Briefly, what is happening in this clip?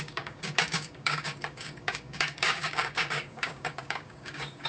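Hands handling corrugated plastic conduit and a cable on a solar panel's back.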